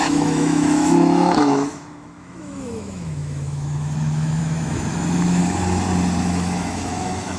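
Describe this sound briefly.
Supercar engines, a Lamborghini Huracán and a Ferrari California, accelerating hard through a corner, the engine note climbing in pitch again and again as they rev.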